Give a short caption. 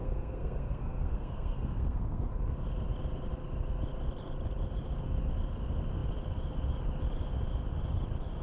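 Honda Rebel 1100 DCT's parallel-twin engine pulling away and accelerating.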